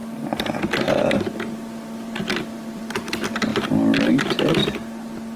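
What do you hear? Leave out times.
Typing on a computer keyboard.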